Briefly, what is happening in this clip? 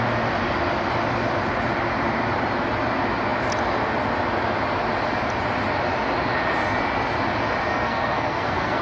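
An Airbus A380's Rolls-Royce Trent 970 jet engines running as the airliner rolls along the ground.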